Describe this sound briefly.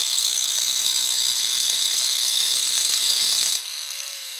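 Handheld angle grinder grinding along the edge of a thin natural stone slab, a steady high whine.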